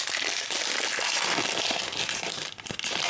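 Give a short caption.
Foil wrapper of a Panini Prizm Fast Break trading card pack crinkling as it is pulled open by hand.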